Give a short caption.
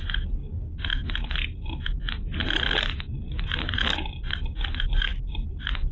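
Car driving over a rough, patchy road, heard from inside the cabin: a steady low road and engine rumble under a dense, fast rattle from loose parts shaking over the bumps.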